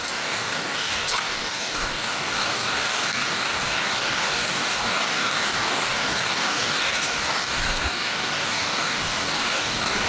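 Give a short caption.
Steady hiss of the rainforest background with a faint constant high tone, broken by a few short crinkles and knocks as a plastic bag is handled.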